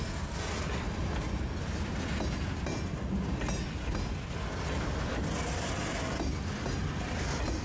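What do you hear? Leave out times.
Loaded freight wagons rolling past close by, their wheels clacking over rail joints with frequent sharp clanks and a few brief wheel squeals.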